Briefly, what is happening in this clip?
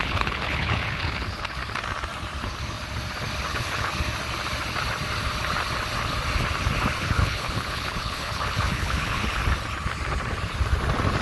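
Motorboat underway on a lake: a steady rush of water and wind noise.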